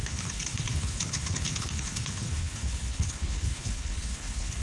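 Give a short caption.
Typing on a computer keyboard.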